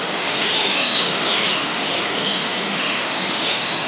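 Many small chirps and tweets from birds in a tropical greenhouse, overlapping one another, over a steady rushing background.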